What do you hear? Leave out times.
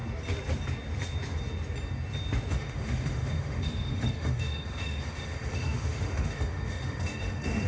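Narrow-gauge zoo train's passenger cars rumbling and clattering along the track, heard from aboard.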